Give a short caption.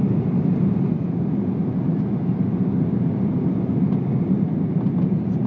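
Cabin noise of an Airbus A340-600 climbing after takeoff: the steady low roar of its four Rolls-Royce Trent 500 engines and the rushing airflow, heard from inside the cabin beside the wing.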